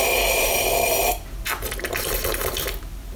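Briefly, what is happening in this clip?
A person drinking from a glass.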